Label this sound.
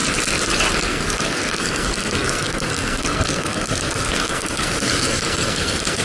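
frying food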